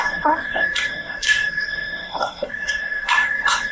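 Close-up eating sounds: a string of short wet smacks and clicks from chewing and from fingers working through fish curry. A thin steady high whine runs behind, breaking off briefly about halfway.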